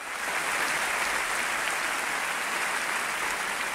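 Audience applauding, fading in quickly at the start and then holding steady.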